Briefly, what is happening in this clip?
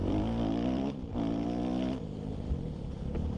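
2005 Kawasaki KX250F motocross bike's single-cylinder four-stroke engine revving hard while ridden on a dirt track, its pitch climbing and falling over and over with throttle and gear changes. There are brief throttle-offs.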